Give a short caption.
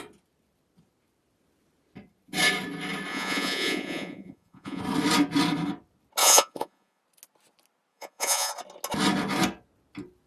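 Parts of a sheet-metal toy truck being handled during reassembly: rubber-tyred wheels slid onto a steel axle and the axle pushed through the chassis, heard as a string of scraping rubs and sharp metal clicks with short pauses between them.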